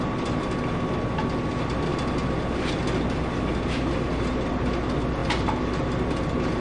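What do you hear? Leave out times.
Blender running steadily at high speed, blending a shake, with a faint steady whine and a few sharp ticks on top of the dense motor and blade noise.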